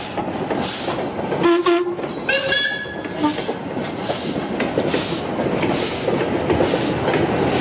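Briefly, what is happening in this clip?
LMS 8F 2-8-0 steam locomotive pulling a goods train away at low speed.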